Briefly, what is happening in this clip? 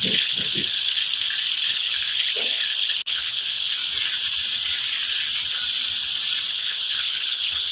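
Chicken pieces frying in hot oil in a wok, a steady sizzle.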